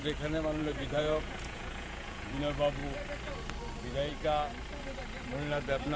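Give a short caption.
A man speaking in Bengali without pause, over a steady low engine-like rumble.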